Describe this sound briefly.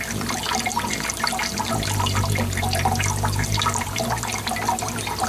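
Small fountain's water jets splashing and dripping into a shallow basin, a dense steady patter of droplets.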